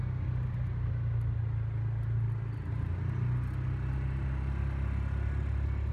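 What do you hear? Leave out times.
A vehicle driving along a gravel dirt road.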